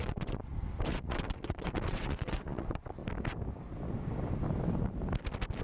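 Wind buffeting the microphone of a camera riding on a racing bicycle at speed: loud, uneven gusts of rushing noise.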